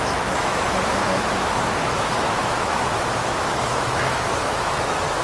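Steady outdoor background noise: an even rush of wind and rustling leaves, with no distinct events.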